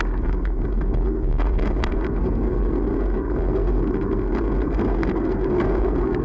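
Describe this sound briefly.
Steady rumble of wind and road noise on the microphone of a camera carried on a moving bicycle.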